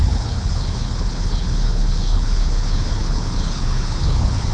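Steady outdoor background noise: a low rumble with a constant high hiss over it, and no distinct events.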